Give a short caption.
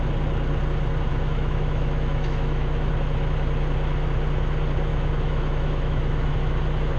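Semi truck's diesel engine idling, a steady unchanging hum, with a few faint clinks.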